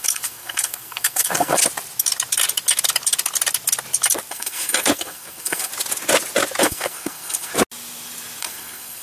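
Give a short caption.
Metal clinks and knocks as tools and parts of a small benchtop horizontal milling machine are handled during teardown.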